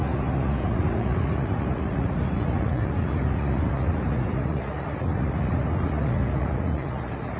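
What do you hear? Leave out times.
Steady low rumble of city road traffic.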